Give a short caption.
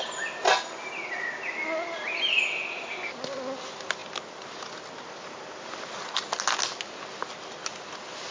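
Birds singing faintly in a stepped, changing pitch.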